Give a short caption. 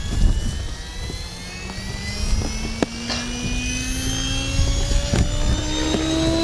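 Radio-controlled helicopter spooling up.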